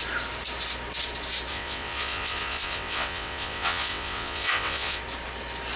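Drawing instrument scratching on drafting paper in many short strokes along the edge of a plastic drafting triangle, with one short falling squeak about four seconds in.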